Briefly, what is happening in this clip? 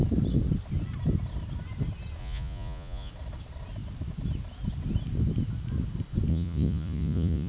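Steady, high-pitched drone of insects, with irregular low rumbling and a few faint bird chirps.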